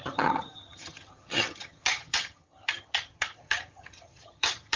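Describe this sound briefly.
About ten sharp plastic clicks and taps in quick succession as a cassette shell and screwdriver are handled on a wooden bench. Chickens cluck in the background.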